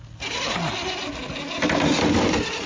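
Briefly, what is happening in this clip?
Electric RC rock crawler's motor and geared drivetrain whining under load as it climbs granite.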